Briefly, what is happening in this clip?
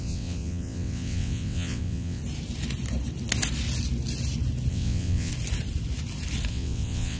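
Leaves and grass stems rustling, tearing and snapping as plantain leaves are picked by hand and cut with a small knife.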